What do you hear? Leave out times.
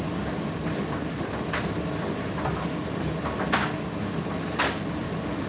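Indesit IDC8T3 condenser tumble dryer running: a steady hum and rumble from the turning drum and motor.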